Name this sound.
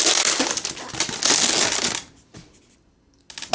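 balloon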